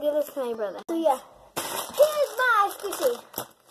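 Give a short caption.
A girl's voice, talking or half-singing indistinctly, with scattered sharp clicks and knocks of hard plastic toy building blocks being handled and snapped together.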